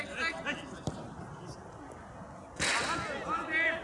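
A football being struck hard once, a single sharp thud as the free kick is taken about a second in. Near the end comes a sudden loud burst of noise, followed by men shouting on the pitch.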